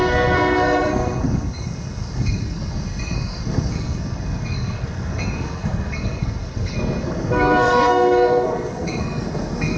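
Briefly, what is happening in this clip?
Norfolk Southern EMD GP38-2 diesel locomotive's multi-chime air horn sounding over a steady low rumble of the moving train.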